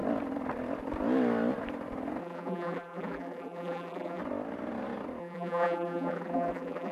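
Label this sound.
dirt bike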